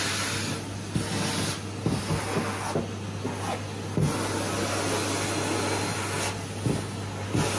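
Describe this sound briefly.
Numatic Henry vacuum cleaner running with a steady low hum and a hiss of suction that swells louder and drops back several times. There are a few sharp knocks.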